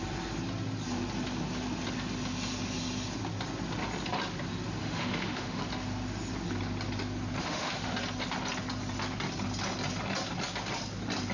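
Tracked hydraulic excavator's diesel engine running steadily while the bucket digs, with repeated knocks and scrapes of the bucket and linkage working the soil, thickest in the second half.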